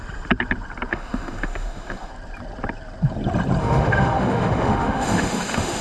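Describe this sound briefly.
A scuba diver breathing through a regulator, heard underwater.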